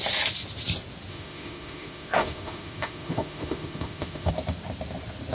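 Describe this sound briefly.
Paper sheets being handled and shifted on a tabletop: scattered soft rustles with a few small taps and clicks.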